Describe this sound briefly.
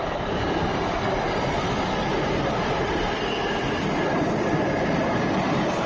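Container wagons of an intermodal freight train running past at speed: a loud, steady noise of steel wheels on the rails.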